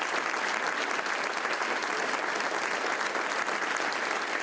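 A roomful of people giving a standing ovation: steady, dense applause with no break.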